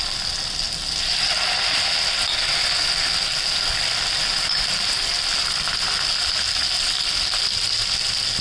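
Almond paste sizzling in hot ghee in a kadhai: a steady frying hiss that grows louder about a second in as more paste goes into the pan, with two light clicks along the way.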